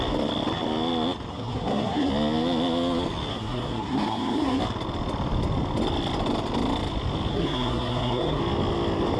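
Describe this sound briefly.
KTM 150 SX two-stroke single-cylinder dirt-bike engine under way on a trail, revving up and down over and over with the throttle.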